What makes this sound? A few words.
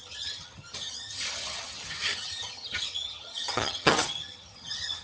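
broom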